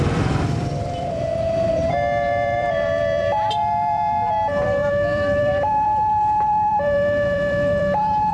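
Wantech railway level-crossing warning alarm starting up about two seconds in, then sounding a two-tone alarm that alternates a higher and a lower steady tone, each about a second long. Motorbike and traffic engine noise comes before it.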